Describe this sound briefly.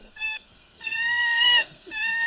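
A man calling through his cupped hands: a run of short, pitched honking calls.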